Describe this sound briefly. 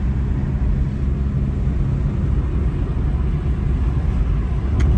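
Car cabin noise while driving.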